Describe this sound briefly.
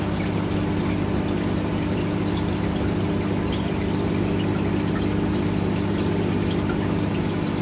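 Water pouring and splashing steadily into a reef aquarium's sump refugium from a pipe.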